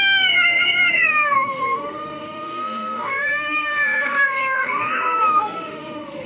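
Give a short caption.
Two cats caterwauling at each other in a fight.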